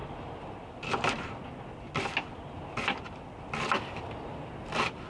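Kitchen knife cutting green onions on a wooden cutting board: about six separate cuts, roughly a second apart, each landing on the board, the loudest about three and a half seconds in.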